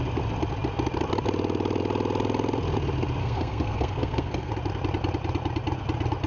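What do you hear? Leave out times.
Harley-Davidson Iron 883's air-cooled 883 cc V-twin, heard from the rider's seat. The engine note rises in pitch several times as the bike pulls away and shifts up through the gears.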